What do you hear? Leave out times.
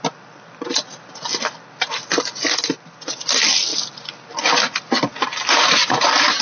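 Plastic shrink wrap and foil card-pack wrappers crinkling and tearing open as a box of hockey cards is unpacked, in irregular bursts of rustling.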